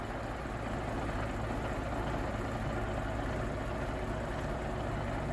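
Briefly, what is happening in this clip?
Diesel engine of a 1978 Autocar dump truck, a 400 Cummins, running.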